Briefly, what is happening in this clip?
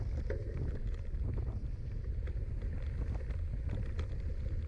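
Wind buffeting the microphone of a camera riding on a moving mountain bike, a heavy steady rumble, with frequent clicks and knocks from the bike rattling over rough ground.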